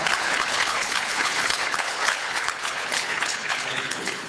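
Audience applauding: a roomful of hands clapping steadily, easing off near the end.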